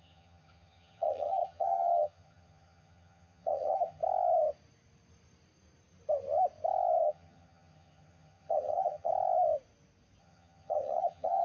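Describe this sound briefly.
Spotted dove cooing.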